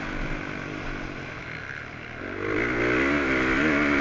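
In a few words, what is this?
motorcycle engine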